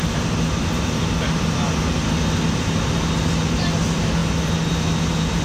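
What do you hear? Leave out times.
Electric commuter train running at speed, heard from inside the front car: a steady rumble of wheels on rail with a constant low hum.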